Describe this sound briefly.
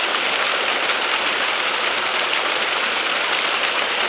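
Small waterfall splashing steadily: an even hiss of falling water that does not change.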